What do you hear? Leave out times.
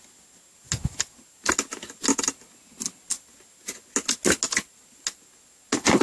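Irregular small clicks and scrapes from fingers working a black plastic clip on a drip coffee maker's heating element.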